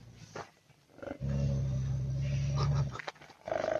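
Tibetan mastiff giving a deep, steady, lion-like growl that lasts nearly two seconds. A second growl starts near the end.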